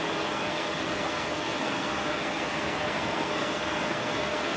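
Steady hiss with a faint, even hum from running machinery, unchanging throughout.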